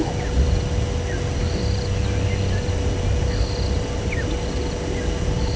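Outdoor bush ambience: a low rumble, a short high trilling call repeating about every two seconds, and a few faint chirps, over a faint steady hum.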